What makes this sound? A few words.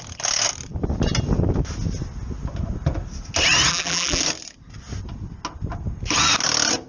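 impact wrench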